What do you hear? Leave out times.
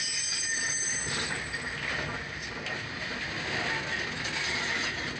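Coal-laden freight wagons rolling past close by, their steel wheels rumbling and clattering on the rails.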